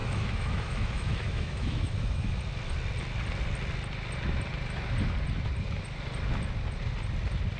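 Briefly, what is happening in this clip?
Lead marathon runners' footfalls on the road under a steady low rumble of wind and vehicle noise.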